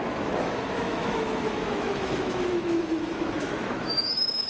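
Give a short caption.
Subway train braking into a station over the rumble of its wheels, with a whine falling steadily in pitch.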